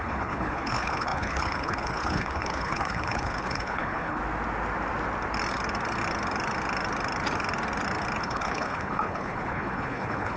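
A bicycle rolling over asphalt: steady tyre and drivetrain noise, with a sharp click about nine seconds in.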